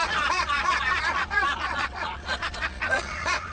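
Several elderly men laughing heartily together, their overlapping laughs rising and falling, over a steady low hum of the car they are riding in.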